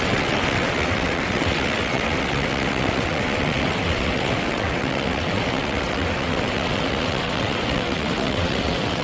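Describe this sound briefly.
Fast mountain stream rushing over rocks: a steady, loud wash of water that begins abruptly.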